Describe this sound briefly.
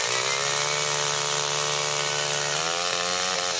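Small 50cc pit bike engine revved hard through a rear-tyre burnout.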